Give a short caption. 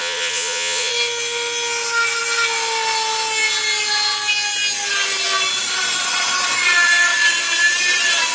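Handheld rotary tool's small motor whining at high speed as its thin cut-off disc cuts into the steel door panel, the whine sagging slowly in pitch.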